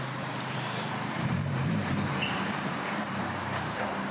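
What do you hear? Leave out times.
Honda Civic Type R's turbocharged four-cylinder engine running at low revs as the car moves off, over a steady hiss.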